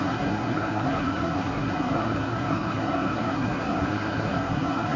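Steady machine hum with one constant low tone, unchanging throughout, with a few faint small clicks from jewellery being handled.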